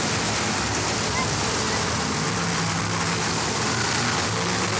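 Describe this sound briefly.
Big engines running loud and steady, their pitch rising and falling as they rev, over a constant din of crowd voices echoing in a stadium.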